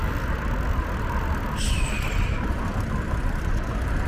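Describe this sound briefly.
Steady rumble of road traffic mixed with wind on the microphone of a moving bicycle.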